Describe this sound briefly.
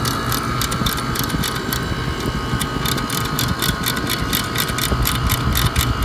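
Ratchet service-valve wrench clicking rapidly as it turns the stem of a refrigeration compressor's service valve.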